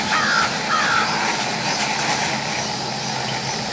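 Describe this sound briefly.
Crows cawing faintly.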